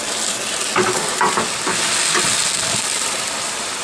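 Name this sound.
frying pan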